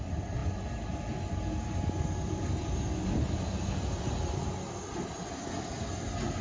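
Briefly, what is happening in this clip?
Steam locomotive and its coaches moving slowly past at close range.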